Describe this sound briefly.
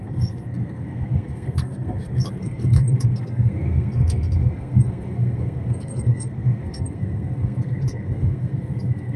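Truck cab on the move: steady low engine and road rumble that swells and eases, with a faint steady whine and many small rattles and clicks from the cab.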